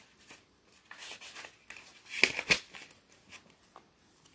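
Rustling and light taps of tarot cards and paper being handled, with a louder rustle about two and a half seconds in.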